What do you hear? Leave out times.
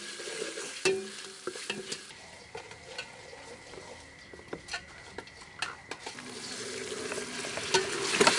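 Pounded yellow spice paste frying in oil in a steel pot.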